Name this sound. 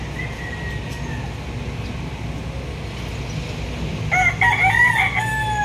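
rooster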